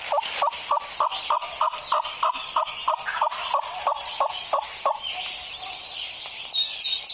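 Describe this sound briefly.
Turkey yelps.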